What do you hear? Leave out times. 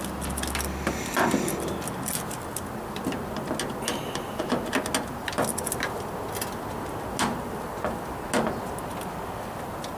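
Screwdriver and hands working among the metal cabinet, plastic parts and hoses of a front-load washer while taking out the inlet valve's Phillips screws: scattered sharp clicks and knocks.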